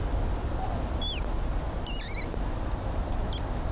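Small bird calling: a few short, high falling chirps about a second in, a quicker twittering burst around two seconds, and one brief high note near the end, over faint steady background noise.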